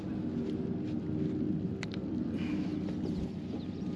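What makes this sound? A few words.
motor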